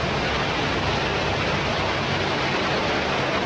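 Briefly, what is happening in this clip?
Underground cave stream flowing: a steady rush of water.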